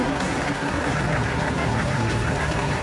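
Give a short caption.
Mercedes-Benz Unimog's diesel engine running steadily at low revs as the truck crawls over rocks.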